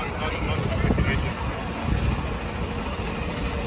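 Street traffic with a double-decker tour bus's engine running close by as it passes, a steady low rumble, with passers-by talking.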